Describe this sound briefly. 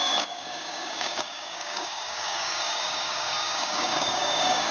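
Electric drill boring holes through the plastic back of a Philips LCD monitor that has no VESA mounting holes.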